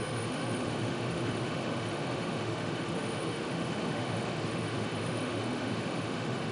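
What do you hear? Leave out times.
Motorcade vehicle engines idling steadily, an even hum with a few steady tones in it.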